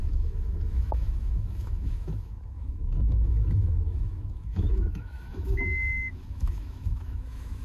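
Cabin sound of a Maruti Suzuki Jimny manoeuvring on a rough dirt track: low rumble of its engine and drivetrain, swelling about three and a half seconds in. A single short high beep sounds about five and a half seconds in.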